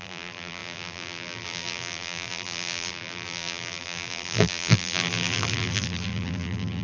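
A steady faint hiss of open air, then a car door opened and shut: two sharp clunks about half a second apart just under four and a half seconds in. After them comes a steady low hum of the car's idling engine.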